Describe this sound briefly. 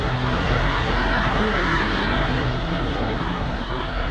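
Semi-truck's diesel engine idling steadily: an even low hum under a wash of noise.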